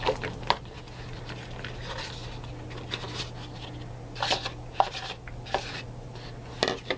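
Diced onion pieces tumbling from a small plastic bowl into a plastic mixing bowl of ground beef, with scattered soft taps and rustles, a small cluster of them near the end. A steady low hum runs underneath.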